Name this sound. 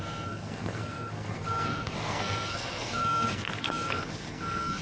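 reversing alarm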